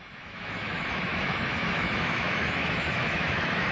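Tank running over rough ground: a loud, steady engine-and-track noise that builds over the first second and then holds.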